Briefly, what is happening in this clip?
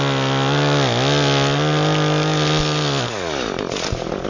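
Two-stroke chainsaw cutting wood.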